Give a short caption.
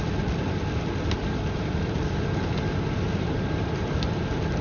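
Steady road noise inside a moving car: engine and tyres on a wet road, with scattered faint ticks.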